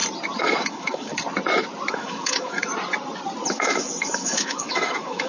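Screwdriver tip prying and scraping around the rim of a small metal paint tin's lid: irregular metal clicks and scrapes, with a few sharper clicks about half a second in, about three and a half seconds in and near the end.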